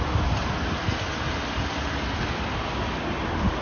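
Steady outdoor background noise: wind on the microphone over a low rumble of road traffic.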